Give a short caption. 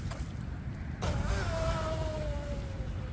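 Small electric RC mono-hull boat with a 2600 kV brushless motor taking off at full throttle.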